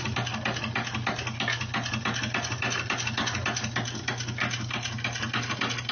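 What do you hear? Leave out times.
Wilesco D11 live steam engine running and driving a model pump jack through reduction gears.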